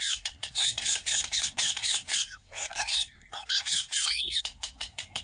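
Rose-ringed parakeet screeching: fast runs of short, harsh shrieks, broken about halfway through by a few longer calls that rise and fall in pitch.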